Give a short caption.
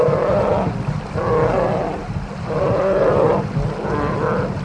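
Brown bear cubs humming as they nurse from their mother.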